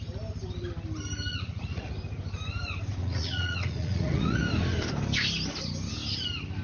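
Rhesus macaques in a feeding crowd giving a string of short, high-pitched squealing calls, roughly two a second and thicker toward the end, over a steady low hum.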